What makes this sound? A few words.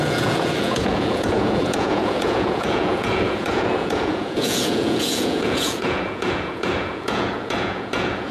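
forging hammer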